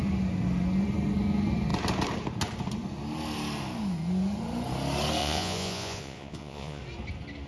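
A black Mazda RX-7 drag car's engine held at high revs on the starting line, with a few sharp pops about one and a half seconds in. It then launches: the pitch dips and climbs again as the car pulls away down the strip, and the sound fades.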